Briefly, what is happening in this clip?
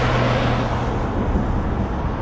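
Outdoor traffic noise.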